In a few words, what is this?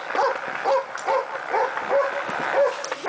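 dog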